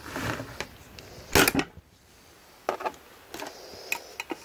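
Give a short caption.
A series of sharp, irregular clicks or taps close to the microphone.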